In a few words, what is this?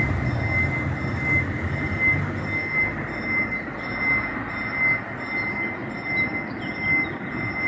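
crossing bell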